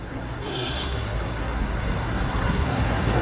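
Steady city street traffic noise, a low rumble of vehicles that comes in suddenly just after the start, with a brief faint high tone about half a second in.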